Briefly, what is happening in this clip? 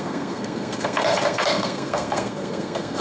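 An old toothbrush scrubbing inside a Shark vacuum's plastic dust canister and metal cyclone screen, wet with foaming glass cleaner: irregular spells of quick, scratchy strokes against the plastic, with short pauses between them.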